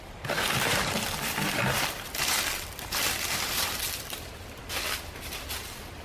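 Footsteps crunching through dry fallen leaves and twigs, an irregular crackle about once a second.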